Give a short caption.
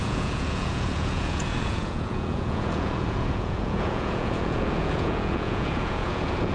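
Motorcycle riding along a city street: its engine runs steadily under the continuous rush of road and traffic noise.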